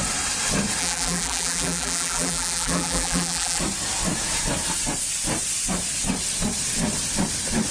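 GWR Large Prairie 2-6-2 tank steam locomotive moving off past close by: a steady hiss of steam with a regular beat of about three a second.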